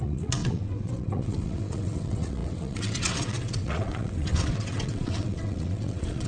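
Wet soaked split mung beans pattering as they are poured from a bowl into a metal mesh steamer basket, the pattering heaviest from about three seconds in, over a low steady hum.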